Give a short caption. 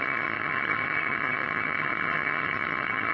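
Steady hiss with a few faint high steady tones running through it, unchanging throughout.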